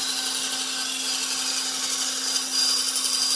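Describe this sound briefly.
Band saw running, its blade cutting through a softwood board with a steady hiss over the constant hum of the motor.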